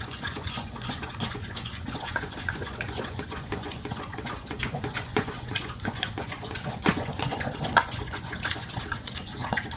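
Several Boston terriers licking and lapping yogurt from their bowls: a steady run of quick, irregular wet clicks.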